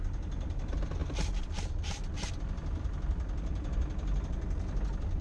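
Engine and drivetrain drone of a military four-wheel-drive vehicle heard from inside the cabin as it drives along a gravel track. About one and a half seconds in there are four short, sharp hissing bursts in quick succession.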